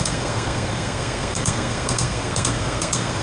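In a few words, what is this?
computer mouse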